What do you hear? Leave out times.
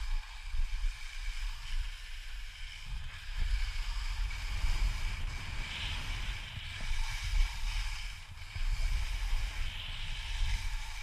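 Skis hissing and scraping over snow during a fast descent, with wind buffeting the helmet camera's microphone in a heavy low rumble.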